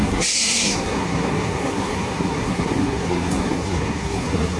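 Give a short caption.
SNCF BB 7200 electric locomotive pulling away with Corail coaches, with a steady electric hum until it has passed.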